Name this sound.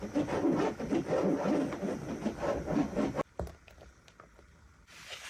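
paint sprayer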